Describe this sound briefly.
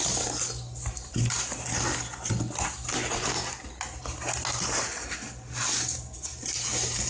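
A taped cardboard parcel being torn open by hand: packing tape and cardboard ripping and crinkling in irregular bursts, with plastic foam wrap rustling.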